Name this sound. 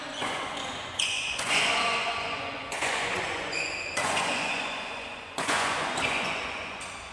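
badminton racket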